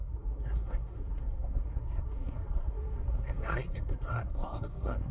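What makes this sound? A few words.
car engine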